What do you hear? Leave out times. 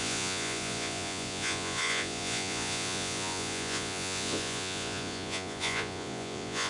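Thick beef tenderloin steak and sliced onions sizzling on a steel teppanyaki griddle, with scattered clinks and scrapes of a metal spatula and fork on the hot plate.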